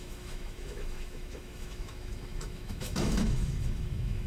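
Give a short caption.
Trading card boxes being handled on a table.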